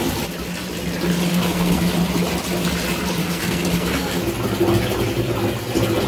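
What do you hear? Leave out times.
Bath tap pouring a steady stream into a filling bathtub.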